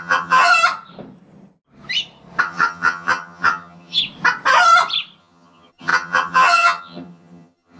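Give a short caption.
Domestic hen cackling 'petok-petok'.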